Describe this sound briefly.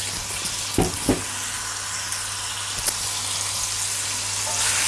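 Chicken pieces and sliced onions sizzling as they fry in a stainless steel pot, with a spatula knocking and scraping against the pot: a single knock.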